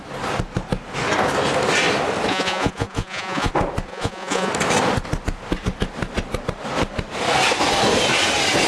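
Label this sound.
hammer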